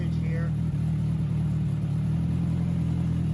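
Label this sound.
motorcycle engine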